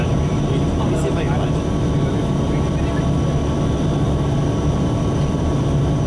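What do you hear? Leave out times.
Cabin noise inside a 2003 New Flyer DE40LF diesel-electric hybrid bus under way: its Cummins ISB diesel and Allison EP40 hybrid drive run steadily over road rumble, with a few constant held tones.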